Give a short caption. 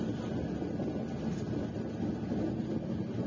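Passenger train running along the track, heard from aboard: a steady low rumble of wheels and carriage, with a few faint ticks.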